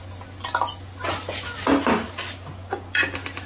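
Soju poured from a green glass bottle into a shot glass, with a short trickle at the start. Then sharp glass knocks and clinks on the table as the bottle is set down and the shot glass picked up, the loudest a pair of knocks about halfway through.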